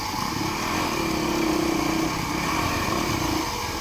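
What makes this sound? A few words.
dirt bike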